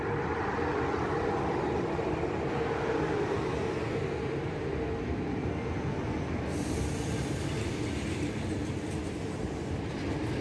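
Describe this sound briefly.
A class 41 (060-EA) electric locomotive and its passenger coaches rolling past at close range, a loud steady rumble of wheels on rail.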